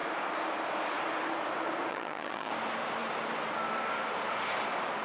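Steady hum of distant road traffic, its low engine tone shifting pitch partway through. A few faint crackles of dry leaves come through as a blackbird flicks through the leaf litter.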